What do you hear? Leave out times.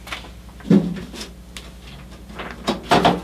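Clunks and knocks of a Caselabs SMH10 aluminium computer case being handled and turned around.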